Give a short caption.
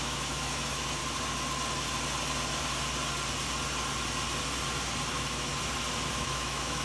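Sawmill machinery running steadily, a constant mechanical hum with a hiss over it and no change in pitch or level.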